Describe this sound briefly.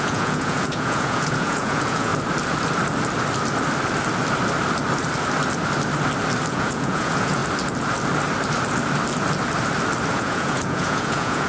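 Heavy downpour falling on dense tree foliage: a steady, even rush of rain that holds unchanged throughout.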